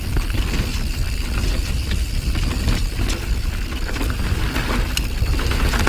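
Santa Cruz Nomad mountain bike riding fast down a dirt singletrack. Tyre noise and wind on the camera's microphone make a steady low rumble, with scattered sharp clicks and rattles as the bike goes over roots and rocks.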